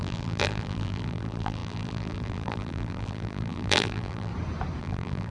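Tennis ball struck with a racket four times at uneven intervals, sharp pops, with fainter taps in between, over a steady low background rumble.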